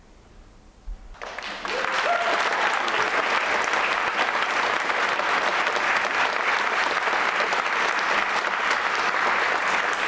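Theatre audience applauding at the end of the performance, breaking out about one and a half seconds in after a near-silent pause and holding steady.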